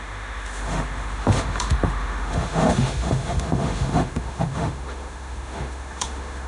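Metal wire whisk stirring thick cake batter in a glass bowl: soft squelching with irregular taps of the whisk against the glass. The taps start about half a second in, come thickest in the middle and stop a little after four and a half seconds in.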